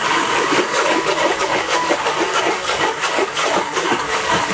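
Electric blender running, churning soursop pulp into juice with a loud, uneven whirring rattle.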